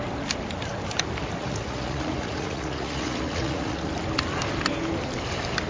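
Airbus A320neo airliner on final approach with its landing gear down: a steady low jet engine rumble with a faint drone.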